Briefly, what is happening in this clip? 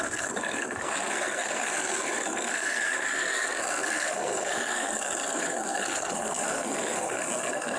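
Loud, steady rattling roar of wheels rolling over rough, cracked asphalt.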